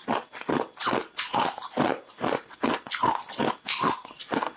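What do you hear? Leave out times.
Chunks of hard ice being bitten and chewed.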